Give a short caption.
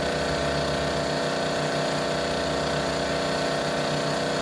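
Pressure washer running steadily, its engine and pump giving an even drone with a fast pulse, over the hiss of the water jet from the wand.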